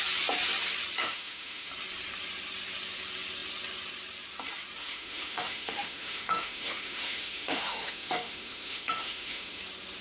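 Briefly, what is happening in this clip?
Food sizzling in a frying pan while a spoon stirs it, with frequent sharp taps and scrapes against the pan.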